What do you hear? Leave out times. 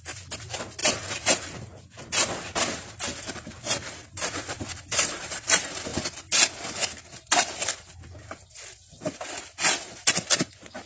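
Steel shovel scraping and crunching through a pile of wet gravel and cement mix on a concrete floor while concrete is mixed by hand: a fast, irregular run of short scrapes.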